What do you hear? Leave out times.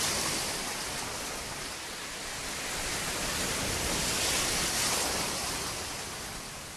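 Sea surf: waves breaking and washing onto the shore, the rush of water swelling and easing several times.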